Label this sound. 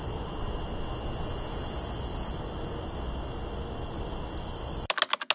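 cricket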